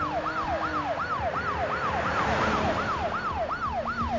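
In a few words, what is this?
police siren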